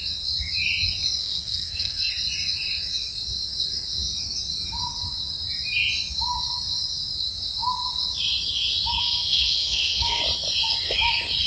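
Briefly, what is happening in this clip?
Steady high-pitched chorus of insects in the forest.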